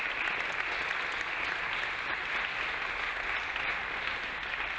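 Audience applauding in a lecture hall: steady clapping from a large crowd, beginning right at the start and tapering off near the end.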